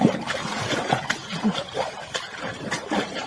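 Water splashing and sloshing in irregular bursts as a giant panda sitting in a shallow stream pool paddles at the water with its forepaws.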